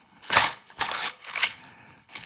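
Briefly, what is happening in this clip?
Thin metal die-cutting dies clinking and clattering as they are handled and set down on a cutting mat, along with paper handling. It comes as a few short clinks.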